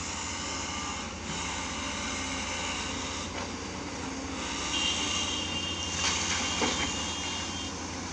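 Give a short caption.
Diesel engines of excavators and dump trucks running steadily while soil is loaded. A few sharp knocks break through the drone.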